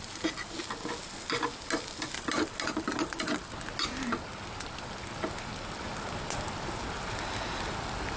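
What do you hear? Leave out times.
Rice sizzling as it fries in leftover spicy sauce in a small square steel pan, with a steady hiss.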